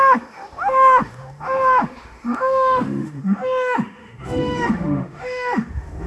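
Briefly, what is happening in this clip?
Cattle mooing.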